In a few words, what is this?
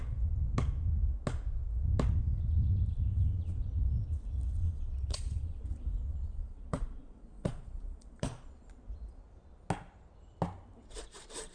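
hand saw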